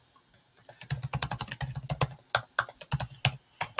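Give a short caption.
Typing on a computer keyboard: quick runs of keystrokes with brief pauses between them.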